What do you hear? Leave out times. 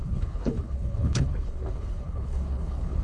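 Low wind rumble on the microphone, broken by a few sharp clicks and knocks from the Ford Transit's cab door being opened and shut, with a faint steady tone underneath.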